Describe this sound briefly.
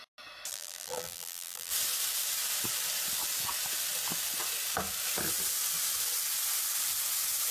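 Diced apple frying in butter in a nonstick wok: a steady sizzle, stirred with a silicone spatula that knocks against the pan a few times.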